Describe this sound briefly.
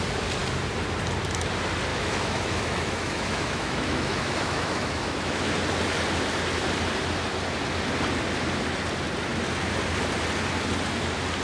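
Steady wind and water noise along the shore, with a low steady hum underneath.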